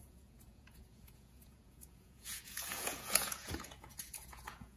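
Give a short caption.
Soft handling sounds as cornstarch is spread over the pastry base in a metal baking tin.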